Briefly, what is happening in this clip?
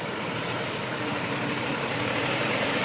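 A fire engine drives slowly past close by, its diesel engine running steadily.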